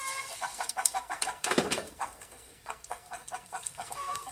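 Chickens clucking in a rapid, even series of short calls, with a single loud thump a little under two seconds in.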